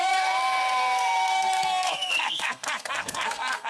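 A small group of adults cheering together in long, held shouts. Just after two seconds there is a brief higher shout, followed by a quick run of sharp hand slaps and short yells as they high-five.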